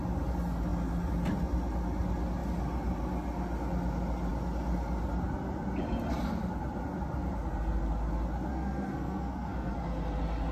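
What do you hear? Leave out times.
Diesel engines of heavy tow trucks running steadily, with a few brief clinks.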